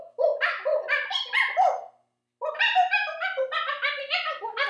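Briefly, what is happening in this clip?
A woman imitating bird calls with her voice.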